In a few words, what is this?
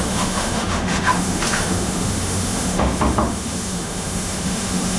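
metal rubbing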